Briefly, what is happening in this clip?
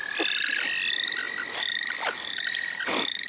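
Spring night chorus of calling frogs and toads: many short repeated calls over a long, steady, high-pitched trill typical of American toads.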